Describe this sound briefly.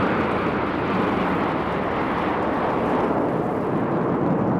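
Jet engines of the Red Arrows' BAE Hawk trainers as the formation flies past.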